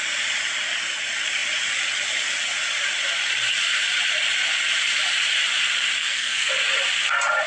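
Food sizzling steadily as it fries in a large pan divided into hexagonal compartments, a loud even hiss that cuts in sharply just after the start, with a brief change near the end.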